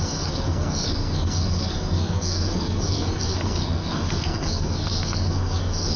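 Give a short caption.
Small birds chirping and singing without pause, with scattered computer-keyboard typing clicks over a steady low hum.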